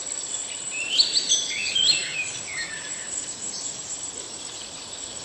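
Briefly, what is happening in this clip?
Forest ambience.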